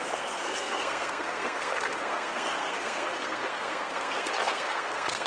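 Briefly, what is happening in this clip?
Steady rush of river current.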